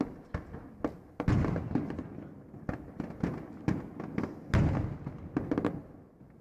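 Aerial fireworks going off: a fast, irregular run of sharp bangs and crackles. Heavier shell-burst booms come about one and a half seconds in, about four and a half seconds in and again near the end.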